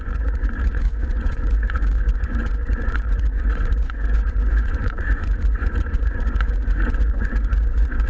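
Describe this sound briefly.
Steady rumble of a mountain bike riding over a gravel road, with wind buffeting the camera's microphone.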